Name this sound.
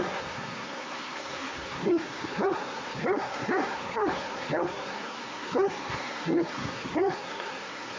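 dog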